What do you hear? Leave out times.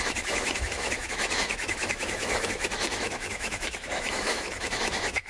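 Wooden fire-drill spindle twisted back and forth in a fireboard notch: a steady scratchy wood-on-wood rubbing.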